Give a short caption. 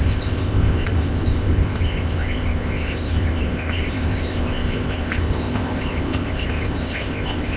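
Outdoor ambience: a steady low rumble with a thin, steady high whine above it and faint scattered chirps.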